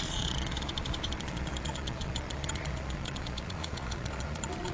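Fishing reel clicking in a rapid, uneven run of sharp ticks while a hooked carp is being played.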